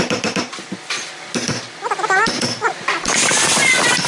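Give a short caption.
Steel hand chisel cutting a mortise in red hardwood, with sharp knocks and crunching as it is driven in and levers out chips.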